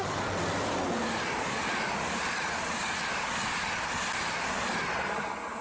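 The tail of an OSE class 220 ADtranz diesel locomotive's horn, which cuts off a fraction of half a second in. Then the locomotive and its passenger coaches pass close at speed in a loud, steady rush of engine and wheel noise, with a tone sliding down in pitch as the locomotive goes by. The rush eases slightly near the end.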